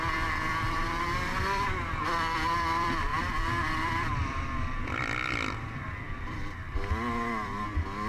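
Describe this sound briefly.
Dirt bike engine on a rough trail, revving up and falling back over and over as the throttle is worked and gears change.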